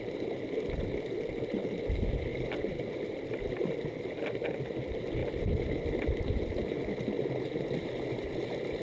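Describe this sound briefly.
Wind buffeting the microphone over a steady rushing background.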